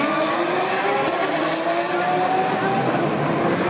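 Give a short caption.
Race car engines accelerating out of a corner, several cars overlapping, each engine climbing in pitch and dropping back as it shifts up through the gears.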